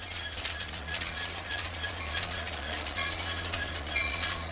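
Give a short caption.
Freight train passing.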